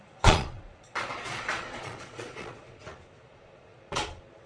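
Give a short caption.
Kitchen clatter: a series of knocks and clunks from baking trays and doors being handled.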